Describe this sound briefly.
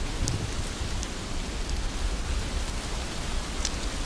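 Heavy rain falling steadily.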